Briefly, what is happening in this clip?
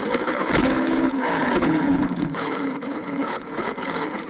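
Onboard sound of a Traxxas Slash 2WD RC truck being driven: its brushed 540-size electric motor and gearbox whining, the pitch rising and falling over and over with the throttle, with an occasional sharp knock.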